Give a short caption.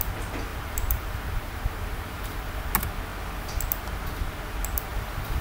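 Computer keyboard being typed on.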